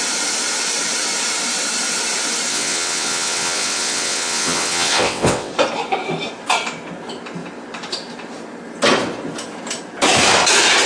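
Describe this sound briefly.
Stainless pot and colander clattering.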